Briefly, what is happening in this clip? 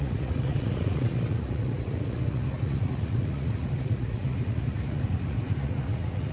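Slow, congested traffic of three-wheeled mototaxis, motorcycles and cars, their small engines idling and creeping forward in a steady low rumble.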